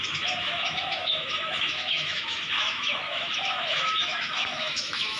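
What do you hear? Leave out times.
Birds calling.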